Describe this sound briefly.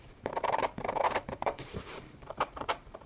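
A pen drawing on vellum paper.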